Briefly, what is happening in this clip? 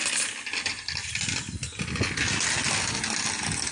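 Close handling noise: rustling and rubbing with many scattered clicks and knocks, as the seat is worked on and the phone moves.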